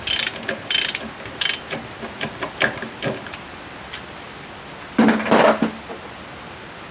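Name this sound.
ratchet wrench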